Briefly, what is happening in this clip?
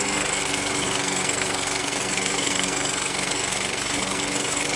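Walk-behind lawn mower's small single-cylinder gasoline engine running steadily under its own power, fed on gasoline vapor from a bubbler-type vaporizer instead of liquid fuel.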